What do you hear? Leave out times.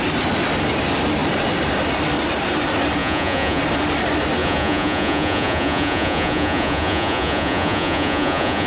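Long freight train of open steel box wagons rolling past: a loud, steady rumble of wheels on rails, with a faint steady tone running through it.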